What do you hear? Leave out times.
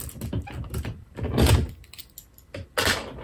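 LEGO bricks being handled and pressed together: irregular plastic clicks and knocks, with a couple of short pauses.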